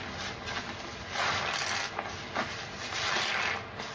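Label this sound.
sponge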